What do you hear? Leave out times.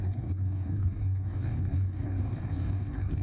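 Steady, loud low rumble of road vibration and wind buffeting picked up by a seat-mounted GoPro Hero 2 on a moving bicycle.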